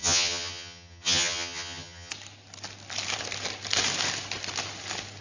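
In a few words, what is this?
plastic wrap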